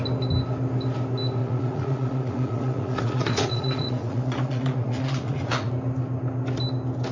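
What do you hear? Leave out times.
Steady low hum with scattered, irregular sharp clicks and taps as a ballpoint pen writes on a paper form on a hard counter.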